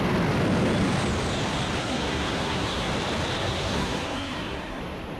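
E5 series Shinkansen bullet train passing through the station at high speed without stopping: a loud rush of air and wheels with a steady hiss, tapering off near the end as the train goes by.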